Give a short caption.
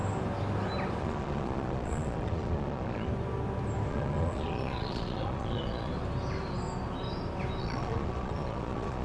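Small birds chirping and singing faintly in short, scattered high notes.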